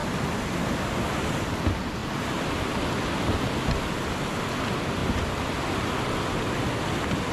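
Steady rushing of whitewater at a river wave where kayakers are surfing.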